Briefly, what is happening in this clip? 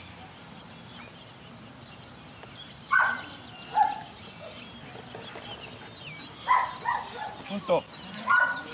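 Young Belgian Malinois barking in short, sharp, evenly spaced barks.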